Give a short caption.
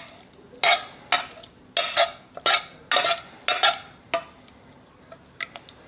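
A metal spoon clinking and scraping against a ceramic bowl and a metal pot as braised chard and beans are spooned out.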